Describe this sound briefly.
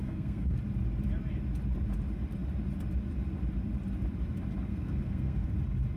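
Cabin noise of a Boeing 737-800 taxiing, heard from a seat over the wing: the CFM56 engines at idle and the gear rolling make a steady low rumble. A few brief knocks break it.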